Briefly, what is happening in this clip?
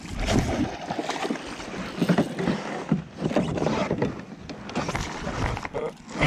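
A hooked bass splashing and thrashing at the water's surface beside a fishing kayak, with knocks and rattles from the rod, reel and kayak as it is fought.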